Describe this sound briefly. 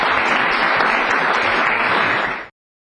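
Audience applauding in a conference hall.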